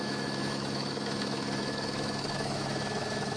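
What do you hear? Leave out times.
Esquilo helicopter in flight, heard from inside the cabin: a steady high turbine whine over the drone of the rotor and gearbox.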